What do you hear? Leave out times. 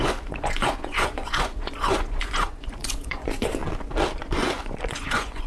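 Close-up chewing of Oreo O's cereal with milk: crisp chocolate cereal rings crunched between the teeth in quick, continuous bites.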